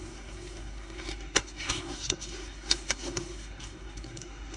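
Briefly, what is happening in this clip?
Cards of a new tarot deck being handled: irregular light taps and rustles of card stock.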